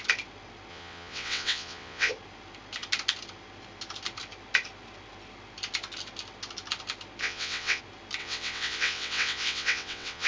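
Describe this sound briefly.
Filco mechanical keyboard with clicky Cherry MX Blue switches being typed on fast.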